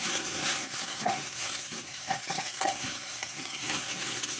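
Honeycomb kraft paper packing wrap rustling and crackling as it is pulled away by hand, with a few sharper crackles about one and two and a half seconds in.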